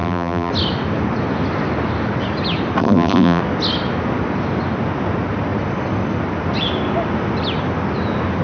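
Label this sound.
car door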